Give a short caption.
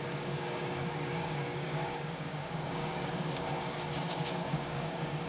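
A steady motor hum.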